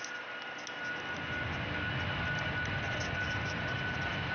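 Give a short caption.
Airbus A330 MRTT's twin Rolls-Royce Trent 700 turbofans on the runway: a steady high whine over a rushing roar.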